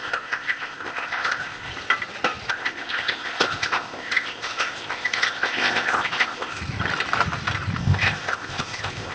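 Riding noise from a bicycle on a rough lane: a steady rush of tyre and wind noise with a run of irregular clicks and rattles. A low rumble joins it from about six and a half seconds in.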